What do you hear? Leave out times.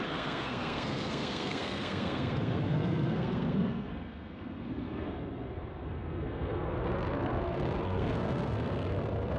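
A formation of military jet aircraft flying overhead at an airshow, its engine noise swelling as it passes with a sweeping, shifting pitch.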